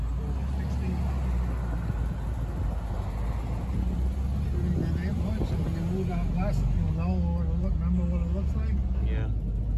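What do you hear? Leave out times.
Engine of an old van running steadily as it drives, a loud low drone inside the cab, with voices talking over it.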